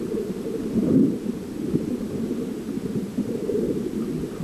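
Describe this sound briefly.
Muffled, low rumbling water noise picked up by a camera microphone held underwater in a tide pool, swelling and easing as the water and camera move.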